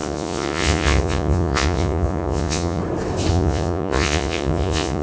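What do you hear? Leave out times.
Hands handling paper and plastic packets, rustling and crinkling in short irregular bursts.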